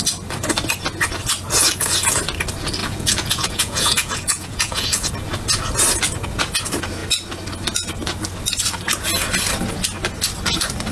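A person chewing and smacking food close to the microphone: a dense, irregular run of small sharp wet clicks and smacks.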